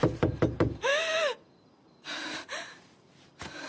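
A plate dropped on a hard floor, clattering in several quick impacts, followed by a woman's short cry. Two softer noises follow later.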